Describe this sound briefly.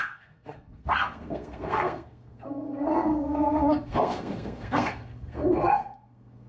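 A chihuahua barking and growling again and again in bursts.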